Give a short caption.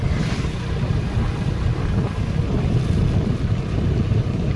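Heavy wind buffeting the microphone of a moving motorcycle, a steady low rumble with the engine running underneath.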